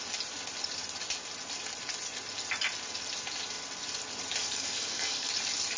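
Chopped green chillies and cumin seeds sizzling and crackling in hot oil in a metal kadhai, with one sharp pop about two and a half seconds in. A metal spoon stirring through the pan near the end makes it a little louder.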